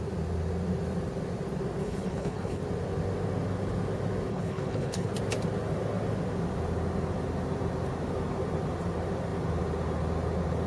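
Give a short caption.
Steady road and engine noise of a moving car, heard from inside the cabin.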